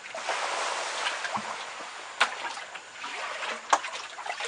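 Muddy rainwater being scooped by hand into a plastic bucket to bail out a flooded pit: splashing and trickling water, with a couple of sharp knocks about halfway through and near the end.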